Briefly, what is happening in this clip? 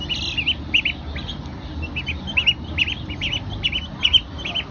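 Ducklings and a chick peeping continuously.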